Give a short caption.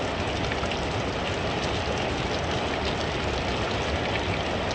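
Heavy rain splashing steadily into shallow standing water on paving, with streams running off a plastic dustpan.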